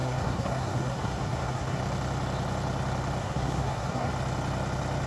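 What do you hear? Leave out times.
Sonalika DI 35 tractor's diesel engine running steadily at constant speed while it powers the hydraulic lift tipping a loaded soil trailer.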